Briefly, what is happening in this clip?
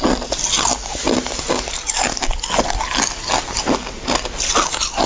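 Hard clear ice being bitten and chewed.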